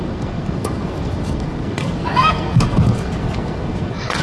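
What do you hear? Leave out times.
A badminton rally.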